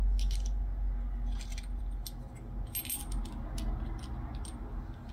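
Small metal lock parts clicking and clinking as a car door lock cylinder and its spring cover are handled and fitted together by hand, with a loudest clink about three seconds in. A low steady hum runs underneath.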